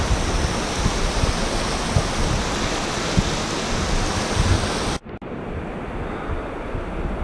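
Steady rushing outdoor noise of wind buffeting the microphone over moving water, with irregular low rumbles. About five seconds in it breaks off abruptly, then comes back quieter and duller.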